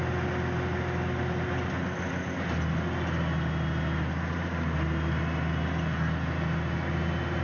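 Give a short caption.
Tractor engine with a cut-down exhaust running steadily and loudly at an even speed.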